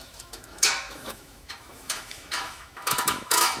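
Hand ratchet clicking in short spells as the exhaust mounting bolts are loosened, a few clicks about a second in and a quicker run of them near the end.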